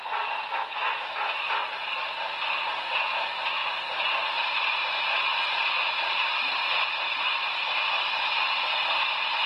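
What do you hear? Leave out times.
Model freight train cars rolling past on layout track.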